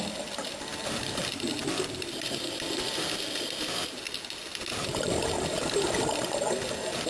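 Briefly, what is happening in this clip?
Underwater scuba breathing.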